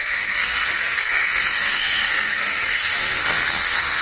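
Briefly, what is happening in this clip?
Electric angle grinder fitted with a chainsaw bar and chain, cutting through a log.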